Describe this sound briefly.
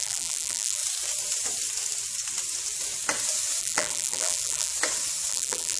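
Chopped onions and garlic sizzling in hot olive oil in a frying pan, with a spatula clicking and scraping against the pan as they are stirred.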